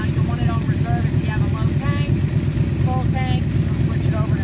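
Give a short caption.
1999 Yamaha Royal Star Venture's 1294 cc V4 engine.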